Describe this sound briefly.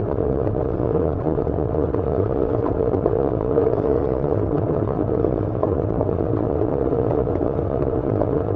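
Bicycle riding along an asphalt street, heard from a bike-mounted camera.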